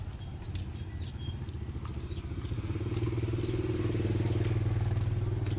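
Motorcycle engine running steadily, getting louder about two and a half seconds in, with scattered small clicks and clatter over it.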